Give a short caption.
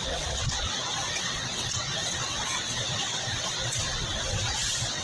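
Eating by hand from a plate: a few soft clicks and ticks and one light knock over steady room hiss.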